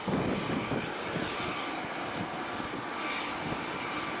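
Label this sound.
aircraft engine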